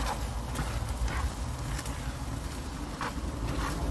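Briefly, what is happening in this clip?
A spoon stirring thick curry sauce in a frying pan, scraping and knocking against the pan at irregular moments, over a low steady rumble.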